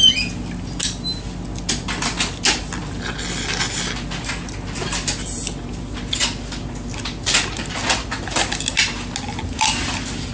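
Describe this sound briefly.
Crab legs snapped and pulled apart by hand, with scattered sharp shell cracks and soft wet picking and sucking sounds close to the microphone.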